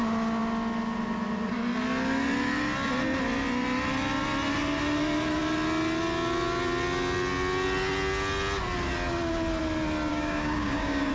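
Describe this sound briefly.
Dwarf race car's motorcycle-derived four-cylinder engine heard from inside the cockpit, its pitch rising and falling as the driver gets on and off the throttle around the oval.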